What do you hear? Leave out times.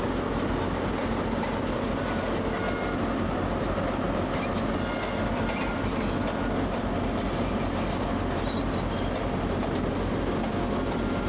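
First Great Western HST, a Class 43 diesel power car with Mark 3 coaches, running slowly into a station platform. Its diesel engine gives a steady low drone.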